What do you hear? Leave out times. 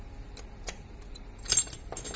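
Small metal tools and camera-head parts handled on a bench during disassembly of an endoscope camera head: irregular light clinks and clicks, with a few sharper knocks, over a faint steady hum.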